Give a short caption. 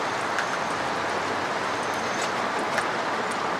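Steady rain falling, an even hiss with scattered sharp drip clicks.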